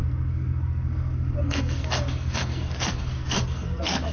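A cat sniffing right at the microphone: a run of short, sharp sniffs, about two a second, starting about one and a half seconds in, over a steady low hum.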